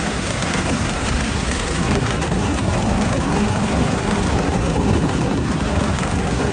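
Steady engine and rotor noise of a helicopter, heard from aboard it, with a low hum that grows a little stronger about one and a half seconds in.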